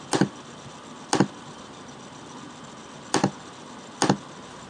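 Computer mouse button clicked four times, each a sharp press-and-release click. There is about a second between the first two, a two-second pause, then two more clicks close together.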